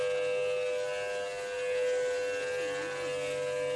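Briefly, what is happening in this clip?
A loud, steady, unchanging machine whine with one fixed pitch and many overtones, as from a motor or pump running on a workshop floor.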